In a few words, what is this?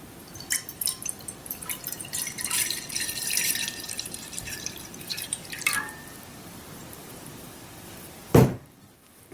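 pouring liquid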